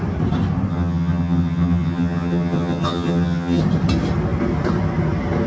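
Wok cooking over a high-flame commercial wok burner: the burner's steady rushing noise under sizzling food as the wok is tossed, with a few sharp metal clinks against the wok about two and a half and three and a half seconds in.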